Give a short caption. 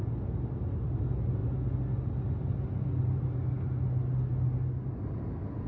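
Steady rushing noise of air and engines inside an Airbus A321neo cabin in flight.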